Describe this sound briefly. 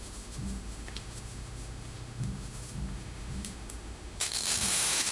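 Plastic wrapping of an L.O.L. Surprise ball being handled and peeled.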